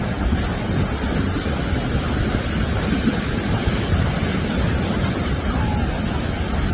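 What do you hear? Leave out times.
Heavy swell surf breaking and washing up a sandy beach in a steady rush. Wind buffets the microphone.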